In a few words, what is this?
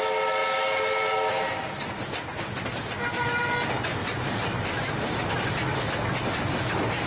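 steam locomotive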